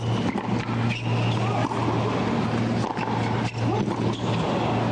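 Tennis racquets striking the ball back and forth in a hard-court baseline rally, a sharp hit every second or so, with short squeaks from shoes on the court, over a steady low hum.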